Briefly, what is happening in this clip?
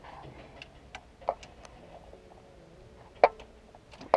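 Ratchet wrench and socket working a bolt on an engine: irregular sharp metallic clicks and knocks of tool on metal, a brief scrape.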